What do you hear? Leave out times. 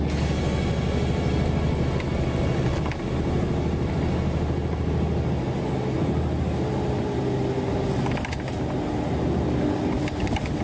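Alexander Dennis Enviro500 MMC double-decker bus heard from inside while under way: the diesel engine and drivetrain run steadily under road noise, the engine note shifting a little in pitch.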